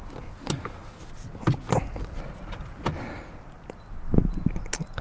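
Plastic steering-column trim on a Volvo S80 being worked loose by hand, with scattered faint clicks and knocks as its clips pop free. The loudest cluster of knocks comes about four and a half seconds in.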